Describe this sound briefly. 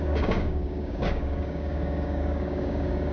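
Mini excavator's diesel engine running at a steady speed, with occasional short clanks and rattles.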